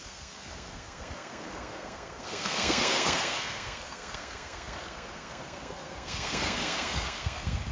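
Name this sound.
surf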